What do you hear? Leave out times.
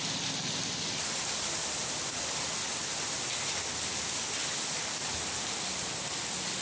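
Heavy rain pouring down onto a street at night, a dense steady hiss.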